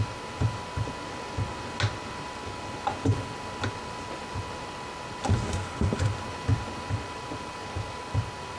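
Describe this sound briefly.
Irregular light clicks and taps of a computer keyboard and mouse, a few sharper clicks among them, over a faint steady high tone.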